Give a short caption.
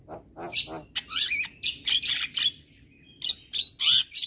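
Javan myna singing: a varied, fast run of clicks, chatters and harsh buzzy squawks in bursts, with brief pauses between phrases.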